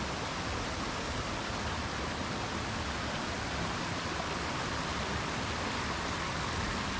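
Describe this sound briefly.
Steady rush of water from a forest stream.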